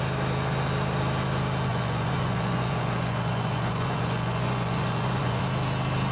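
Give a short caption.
Portable band sawmill running with its engine at steady speed while the band blade saws through a poplar log, a steady high whine over the engine note.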